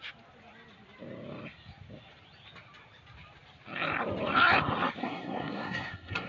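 Two dogs fighting, growling at each other: a short growl about half a second in, then louder, continuous growling and snarling from about three and a half seconds in.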